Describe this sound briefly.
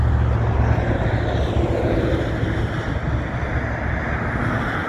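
Freight train cars rolling slowly past: a steady rumble of steel wheels on rail.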